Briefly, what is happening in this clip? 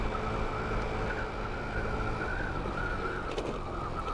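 GY6 50cc four-stroke single-cylinder scooter engine running at road speed with wind noise on the microphone.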